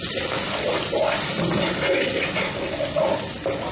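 Caramel and melting butter bubbling and sizzling in a hot nonstick pan, with a wooden spoon stirring and scraping and giving a few faint knocks against the pan.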